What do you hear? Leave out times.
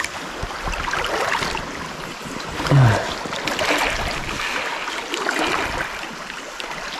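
A river's water flowing steadily.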